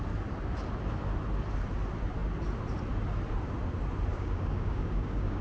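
The engine of a sightseeing boat running steadily under way: a constant low rumble with a wash of noise above it.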